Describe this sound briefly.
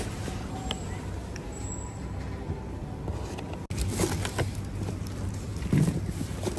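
Plastic produce packaging and a mesh bag of vegetables crinkling and knocking as they are handled at a shopping cart: a scatter of irregular short knocks and crackles over a steady low hum.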